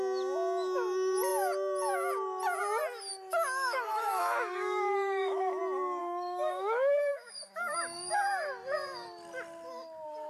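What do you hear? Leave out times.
Gray wolves howling in a chorus: long howls held mostly on one pitch.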